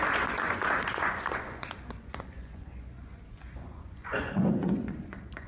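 Small audience applauding, the clapping thinning out to a few last claps and stopping about two seconds in. A brief voice sound follows near the end.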